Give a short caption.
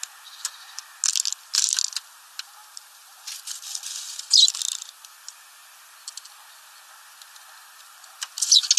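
Eurasian tree sparrows pecking and cracking sunflower seeds on a feeder tray: irregular light taps and crackles that come in short clusters.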